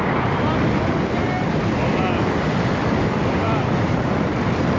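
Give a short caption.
Wind buffeting the microphone of a moving motorcycle, over engine and road noise.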